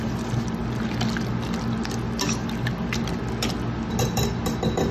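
A thick creamy pot-pie filling with vegetables being stirred in a glass bowl with a spatula and then a wire whisk: wet stirring with scattered clicks of the utensil against the glass, coming more often after about two seconds.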